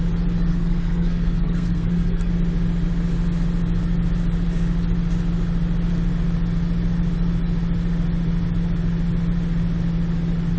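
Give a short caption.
Steady low mechanical hum, like a fan or appliance running.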